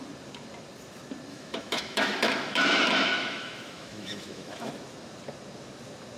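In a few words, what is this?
stand mixer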